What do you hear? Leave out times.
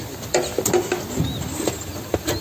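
Splashing and trickling water as a hooked fish is drawn up to the side of an aluminium boat, with a few sharp clicks and knocks.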